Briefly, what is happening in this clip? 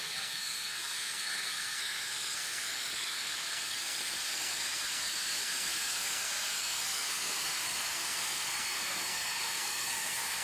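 Steam hissing steadily from 1881 Baldwin-built narrow gauge steam locomotive D&RGW No. 346 as it moves slowly past, with a thin high tone running through the hiss.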